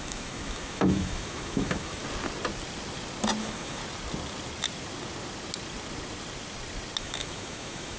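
Scattered small clicks and knocks close to the microphone, a few dull and several sharp and thin, over a faint steady hiss: handling noise from a camera being panned by hand.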